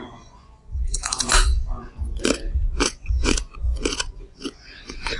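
A thin, crisp tortilla chip (the One Chip Challenge Carolina Reaper chip) bitten and chewed close to the microphone. The loudest crunch comes about a second in, followed by steady crunching chews about two a second.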